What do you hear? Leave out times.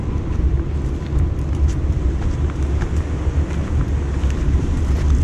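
Wind buffeting the microphone: a heavy, uneven low rumble, with light scattered crackles over it.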